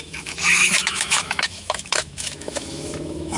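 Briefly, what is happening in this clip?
Thin plastic water bottle crackling and crinkling in a string of sharp, irregular clicks as it is gripped, squeezed and drunk from.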